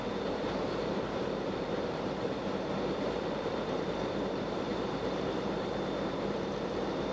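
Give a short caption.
A fire engine's engine and pump running steadily to supply the hose line: a loud, even drone with a hiss over it that holds unchanged throughout.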